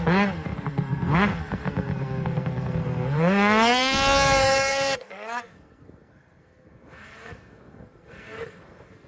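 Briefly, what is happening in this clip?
Snowmobile engine revving in short blips.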